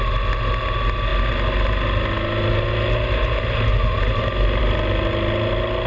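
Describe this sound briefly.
Motorcycle running at road speed, heard from a camera beside its front fender, with heavy wind rumble on the microphone. The engine note drifts up and down slowly as the speed changes.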